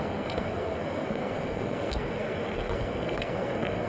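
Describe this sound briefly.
Steady rushing of river water, with scattered scrapes, rustles and footsteps as someone pushes through streamside grass and plants.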